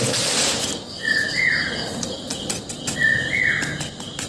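Paper and foil wrapper crinkling as it is handled for about the first second. Then a bird calls twice, about two seconds apart, each call a short high note followed by a slurred note, over a faint steady high hum.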